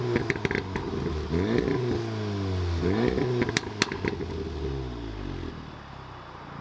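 A VW Golf R's 2.0-litre turbocharged four-cylinder is revved through its exhaust in three quick blips, rising and falling in pitch, with a couple of sharp pops on the overrun after the third. It then settles back to a steady idle.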